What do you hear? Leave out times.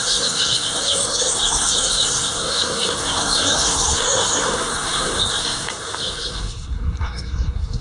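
Many small birds chirping and twittering in a dense, quick chatter.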